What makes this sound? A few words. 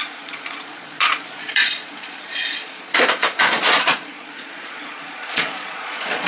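ice cubes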